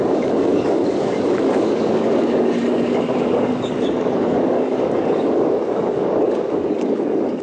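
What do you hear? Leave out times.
Steady road and wind rumble of a moving vehicle.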